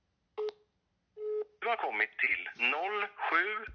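Two short beeps of a telephone line tone, both at the same pitch and a little under a second apart, as an unanswered phone call ends. A woman's voice begins talking right after.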